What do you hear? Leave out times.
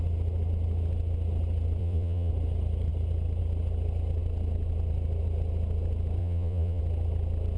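Cessna 152's four-cylinder Lycoming O-235 engine and propeller running at low taxi power, heard inside the cabin. The engine note steps to a new pitch a few times as the throttle is moved.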